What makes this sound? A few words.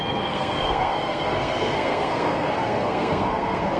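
jet engine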